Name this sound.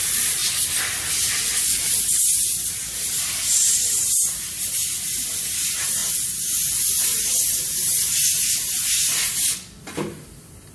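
spray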